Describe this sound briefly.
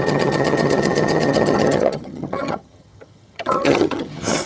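Baby Lock Destiny sewing machine stitching a seam through two layers of quilting cotton at a fast, steady pace with a thin motor whine.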